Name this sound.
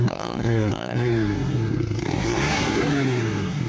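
motorcycle engine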